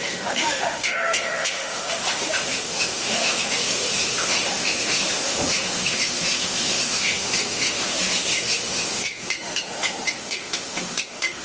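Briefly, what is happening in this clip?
Noodles sizzling in a hot wok while a metal spatula stirs and scrapes them around the pan.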